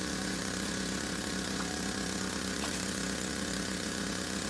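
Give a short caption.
Small gas engine of a hydraulic log splitter running steadily.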